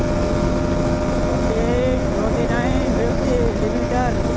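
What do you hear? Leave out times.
Motorcycle engine running at a steady high speed on the highway, holding an even pitch throughout, under heavy wind rush on the microphone.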